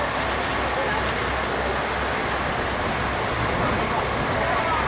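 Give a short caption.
Heavy diesel engine running steadily with a low throb, with indistinct voices over it.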